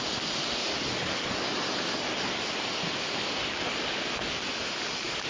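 Steady hiss of the sea washing along a rocky shore, with a few faint clicks near the end.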